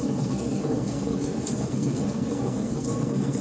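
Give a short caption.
Wood fire burning, with a steady low rush and scattered crackles and pops throughout; a few louder snaps stand out.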